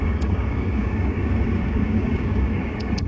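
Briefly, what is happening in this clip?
President Lincoln II+ CB radio receiver giving out static while being tuned through the 27 MHz channels, with a run of clicks as the channels and mode are switched.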